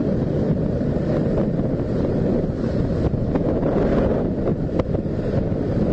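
Heavy, steady wind rumble buffeting the microphone of a motorcycle riding at about 55 km/h, with a few faint clicks about four and a half seconds in.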